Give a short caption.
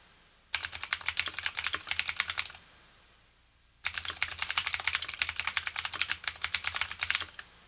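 Typing on a Leopold FC750R mechanical keyboard with Cherry MX Blue clicky switches, springs lubricated.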